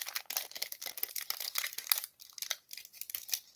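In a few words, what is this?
foil wrapper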